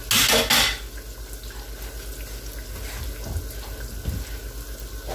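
Plantain turnovers frying in a pan of hot oil, a steady faint sizzle. Two brief loud bursts of noise come about half a second in.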